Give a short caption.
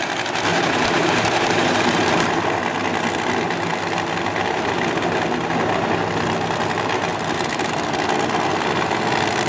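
Nitro-burning Funny Car engine idling, loud and steady.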